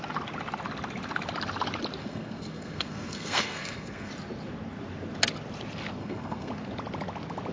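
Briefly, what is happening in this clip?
Small-water lapping and trickling against a fishing kayak's hull, with a few sharp clicks or knocks.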